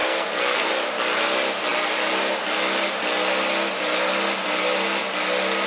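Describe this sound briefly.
Stock-class garden tractor engine running hard under full load as the tractor drags a weight-transfer pulling sled.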